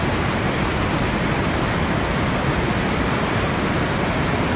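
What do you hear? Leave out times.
Avalanche snow pouring across a highway, a steady rushing noise like surf or a waterfall.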